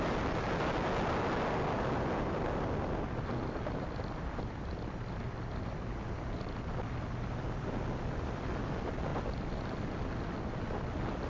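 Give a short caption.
Motorcycle running at speed through a series of bends, its engine note under heavy wind rush on the microphone.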